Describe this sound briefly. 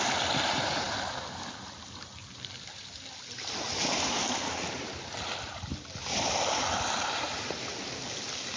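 Sea waves washing onto a beach.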